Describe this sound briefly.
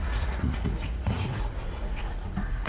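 Scattered light clicks and taps as a laptop's bottom cover is handled and set onto the chassis.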